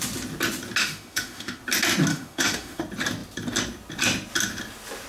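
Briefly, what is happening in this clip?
Plastic star knobs and wooden hold-down clamps being handled on a plywood jig table: knobs threaded onto bolts and pieces set down, giving scattered clicks, knocks and scrapes.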